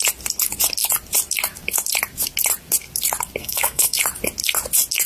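A dachshund licking at a lion's mouth: a quick, irregular run of wet smacking licks, about four or five a second.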